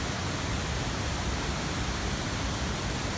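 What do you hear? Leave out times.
Rhine Falls, a large waterfall: a steady, loud rush of water pouring over and around rocks, with no change in level.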